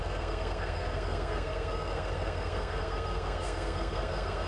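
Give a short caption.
Diesel freight locomotive running close by.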